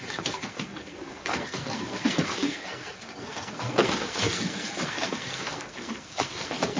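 Sea water slapping and lapping against the hull of a drifting boat, in irregular splashes, with louder slaps about two and a half and four and a half seconds in.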